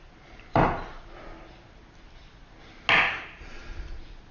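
Chef's knife scoring pork loin rind and knocking down onto a wooden chopping board: two sharp knocks about two seconds apart, and a lighter one near the end.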